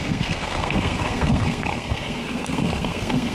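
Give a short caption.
Bicycle rolling over a rough dirt and stone trail: crunching tyres and irregular rattling clicks from the bike, over a low rumble of wind on the microphone.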